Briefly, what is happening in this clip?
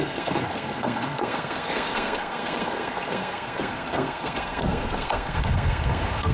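Straw broom sweeping wooden deck boards and stairs: scratchy brushing with scattered sharp taps and knocks on the wood.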